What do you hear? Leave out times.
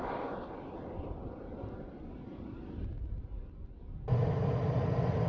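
An 80-size model jet turbine on an RC car, accelerating hard down a runway.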